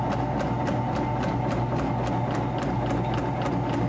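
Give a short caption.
Yamato Bando Taro noodle-making machine running.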